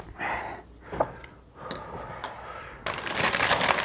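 Soft rustling and handling noises, then, about three seconds in, a crinkly plastic snack bag being rummaged through by hand, the loudest sound.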